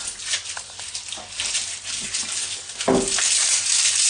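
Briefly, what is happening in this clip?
Garlic bulbs being broken apart by hand.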